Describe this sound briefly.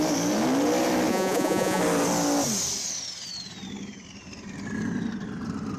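No-prep drag race cars' engines revving hard and running at full throttle, the pitch climbing and falling as they rev.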